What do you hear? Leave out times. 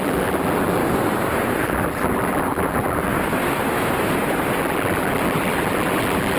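Airflow buffeting the microphone of a camera mounted on a tandem hang glider in flight.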